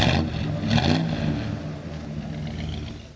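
Car engine revved twice in quick succession, then running on and fading out.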